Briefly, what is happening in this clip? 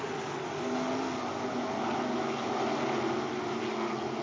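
Pack of winged 305 sprint cars racing, several 305-cubic-inch V8 engines running hard together, their pitch rising and falling as they come off and back into the corners.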